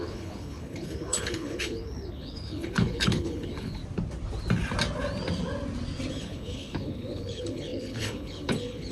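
Domestic pigeons cooing steadily, over many short, high, repeated peeping calls and a few sharp clicks.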